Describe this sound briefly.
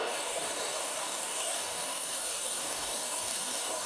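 Makita sliding mitre saw with a discount-store 60-tooth crosscut blade cutting slowly through a thick block of oak wood, a steady unbroken sawing noise.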